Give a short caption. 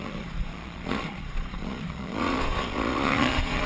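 Yamaha YZ250F four-stroke single-cylinder dirt bike engine revving up and down with the throttle as it is ridden, heard close from a helmet camera.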